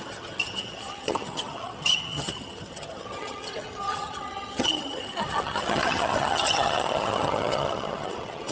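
Tennis rally on an indoor hard court: a string of sharp racket-on-ball strikes and ball bounces, with short squeaks of shoes on the court. Voices from the arena crowd rise in the middle.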